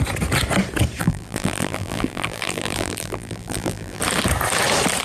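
A cardboard box being opened and handled by hand: scattered knocks and scrapes of the flaps, then a burst of plastic-bag crinkling a little over three and a half seconds in.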